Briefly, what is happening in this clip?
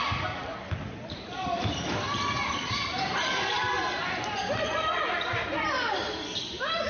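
Basketball bouncing on a hardwood gym floor during play, with sneakers squeaking and spectators' voices, all echoing in the gym.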